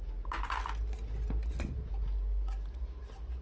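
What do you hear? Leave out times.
Handling noises of small parts on a workbench: scattered scrapes and clicks.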